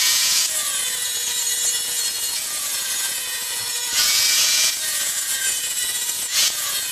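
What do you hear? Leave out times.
Angle grinder with an abrasive wheel grinding down a welded steel end cap on square tubing: a steady motor whine under a harsh grinding hiss that swells in short surges as the wheel is pressed into the weld, with the motor pitch rising back several times as pressure eases. The weld is being shaped smooth.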